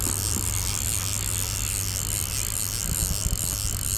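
Steady chirring of night insects, pulsing about three times a second, over a low steady hum, with a few soft knocks about three seconds in.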